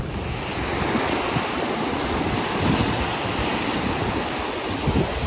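Sea waves washing onto the shore, one wash swelling and easing off across the middle, with wind buffeting the microphone.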